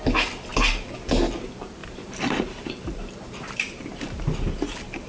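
Two people eating close to the microphone: chewing mouthfuls of salad, with scattered short clicks of forks against bowls.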